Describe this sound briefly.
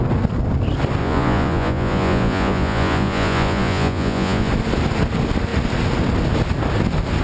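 Loud, steady wind noise on a motorcycle-mounted camera's microphone at freeway speed, with the sport bike's engine faintly underneath, its pitch slowly rising as it gains speed.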